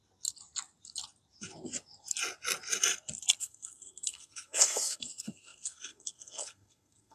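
A person chewing crispy deep-fried fish, a run of irregular crunchy bites and mouth noises with brief pauses.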